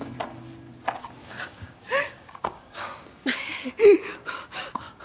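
A woman's short wordless vocal noises: a breathy gasp and two brief pitched cries, the louder one about three and a half seconds in. Scattered light knocks and rustling run between them.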